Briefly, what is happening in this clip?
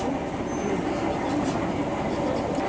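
Diesel railcar running along the line, heard from inside the passenger cabin: a steady, loud noise of engine and wheels on the rails.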